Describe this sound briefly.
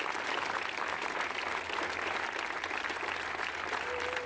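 A crowd applauding: dense, steady clapping from many hands.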